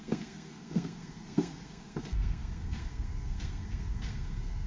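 Footsteps on stone paving, a step about every half second. About two seconds in, the sound cuts abruptly to a steady low rumble with a few fainter steps.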